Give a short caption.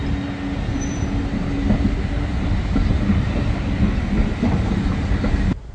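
Steam locomotive standing in steam: a steady hiss with a low hum that comes and goes.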